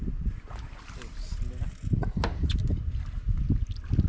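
Wind buffeting the microphone and water noise on an open boat, mostly low-pitched and uneven, with a few sharp clicks a little over two seconds in.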